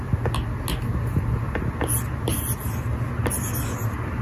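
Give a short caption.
Apple Pencil 2 tip scratching and ticking on an iPad Pro fitted with a Paperlike paper-textured screen protector, in short handwriting strokes.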